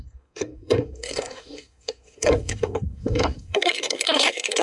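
Hand ratchet with a 10mm socket on a long extension undoing the car battery's hold-down clamp bolt: irregular ratchet clicks and metal-on-metal clatter, getting busier about halfway through and loudest shortly before the end.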